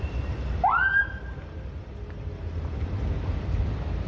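Slow city street traffic rumbling steadily at close range. About a second in, a brief loud tone rises sharply in pitch and levels off before stopping, the loudest sound here.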